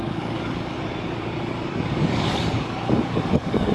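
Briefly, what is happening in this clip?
Motorcycle riding noise: wind buffeting the microphone over engine and road rumble.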